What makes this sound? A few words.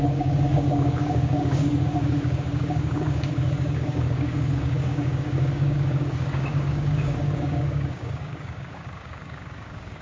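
car engine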